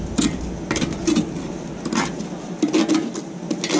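Metal tongs scraping and clinking through low, ash-covered charcoal in a grill as the coals are moved around, a run of short, irregular scrapes and clatters.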